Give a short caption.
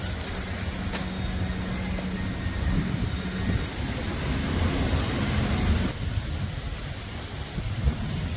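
Low, rumbling outdoor background noise that rises and falls, with no speech.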